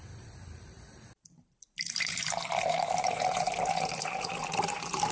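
Steady crackling hiss of a pan heating on a gas stove. It starts abruptly about two seconds in, after a brief silence; before that there is only a faint low background.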